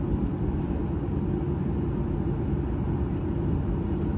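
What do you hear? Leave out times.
Steady cabin noise of a Boeing 737-800 from inside the passenger cabin.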